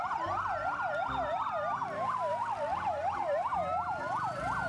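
Fire engine sirens sounding together: one in a fast yelp sweeping up and down about three times a second, the other in a slow wail that falls and then rises again.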